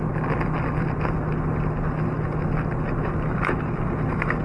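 Plastic clicks from handling the Temp Stick sensor's battery cover: one sharp snap about three-quarters of the way through, then two small clicks shortly after. A steady low hum runs underneath.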